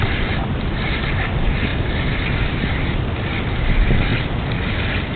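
Steady noise of wind and small choppy waves around a kayak on open water, with a few faint knocks.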